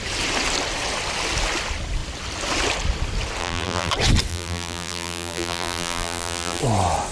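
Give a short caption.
Wind buffeting the microphone, with small waves lapping on a stony shore.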